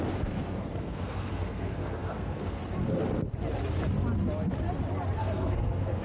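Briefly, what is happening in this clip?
Harbour waves washing and splashing against a stone seawall, with wind buffeting the microphone.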